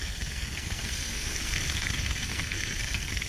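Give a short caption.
Fokker Dr.I triplane's engine and propeller running steadily while taxiing.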